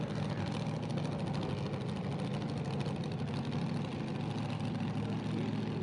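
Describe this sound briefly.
Front-engine dragster's engine idling steadily, a continuous low rumble with no revs.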